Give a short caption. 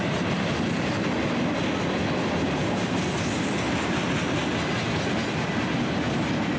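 Train passing close by, its wheels clattering over the rail joints in a steady loud rush.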